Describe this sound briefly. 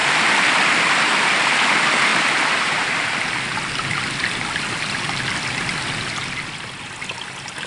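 Small mountain stream rushing over rocky cascades.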